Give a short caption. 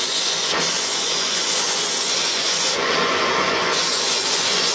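Homemade disc sander running while wooden and MDF pieces are pressed against the abrasive disc.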